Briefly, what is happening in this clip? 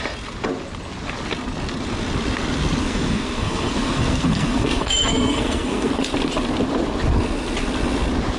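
A mountain bike running down a dirt singletrack: tyres rolling over dirt and roots.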